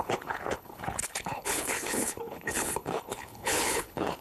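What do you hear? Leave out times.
Close-miked wet chewing and lip smacking of a mouthful of Jjapagetti, Korean black-bean-sauce instant noodles, in quick uneven clicks.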